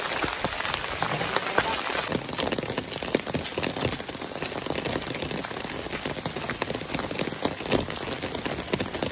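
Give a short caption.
Rain falling on umbrellas: a steady hiss dense with small, sharp drop hits.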